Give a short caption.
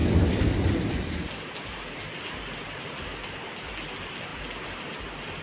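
Heavy rain falling steadily.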